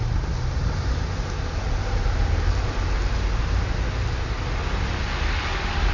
all the mornings of the ... - feb 6 2013 wed